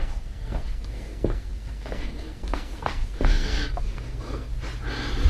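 Scattered soft knocks and clicks with brief rustles from handling a bubble-wrapped model jet and foam padding inside a wooden crate.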